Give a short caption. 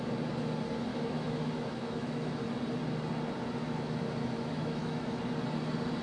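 Steady low machinery hum from the Ōsumi-class transport ship JS Ōsumi (LST-4001) underway, a constant drone with several low steady tones over a noisy haze.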